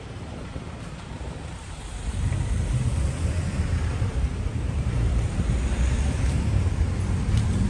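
Road traffic: car engines rumbling low as vehicles move off, growing louder about two seconds in, with one engine rising in pitch as it accelerates near the end.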